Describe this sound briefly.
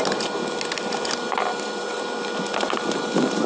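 Scattered sharp clicks and short rustling from hands handling the opened plastic base of an Osterizer blender and its wiring. The clicks are irregular.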